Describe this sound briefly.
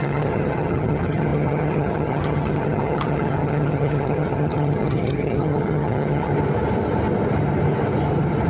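Steady engine and road noise from inside a moving bus.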